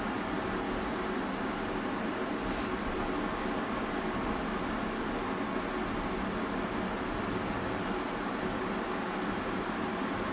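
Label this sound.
background hum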